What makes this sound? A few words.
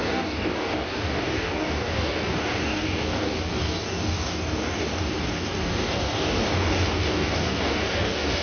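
freight train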